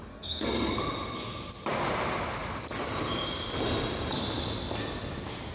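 Badminton rally in a large hall. Sharp racket strikes on the shuttlecock come about a second, two and a quarter, and three seconds in, and sneakers squeak on the court floor.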